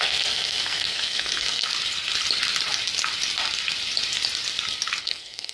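Sliced onions frying in hot oil in a karahi: a steady sizzle with scattered pops, fading gradually and cutting off suddenly just before the end.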